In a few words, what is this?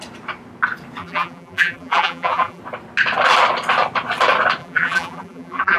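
pet treats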